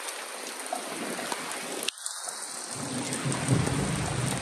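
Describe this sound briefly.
Heavy rain falling steadily in a thunderstorm.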